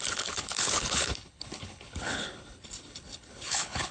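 Football card pack wrapper crinkling and tearing as it is opened, for the first second and a half or so, then only faint soft handling sounds.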